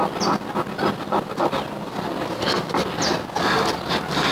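Scratch-off lottery card being scratched: a run of short, irregular scraping strokes across the card's play area.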